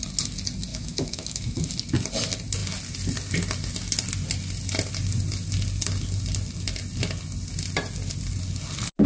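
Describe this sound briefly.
Bread soaked in egg frying in butter in a nonstick pan, a faint sizzle with sharp clicks of wooden chopsticks against the pan.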